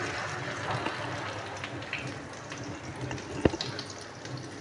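Oil sizzling softly in a frying pan around shami kababs and an egg, with one light tap a little past halfway.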